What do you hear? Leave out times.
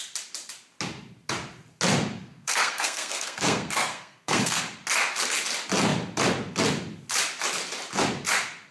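Step team stepping.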